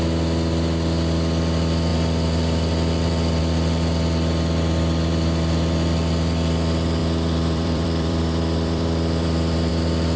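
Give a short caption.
Single-engine Cessna's piston engine and propeller running steadily in cruise flight, heard from inside the cockpit.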